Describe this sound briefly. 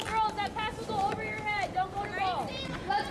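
High-pitched girls' voices shouting and calling out during a lacrosse game, in short overlapping calls.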